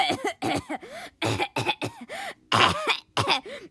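A person voicing choking sounds: a run of about ten short, strained coughs and gagging gasps, each pitch rising and falling, with brief gaps between them.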